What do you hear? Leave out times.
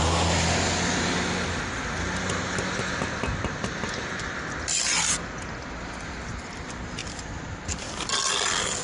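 Brick trowel scraping on mortar and brick.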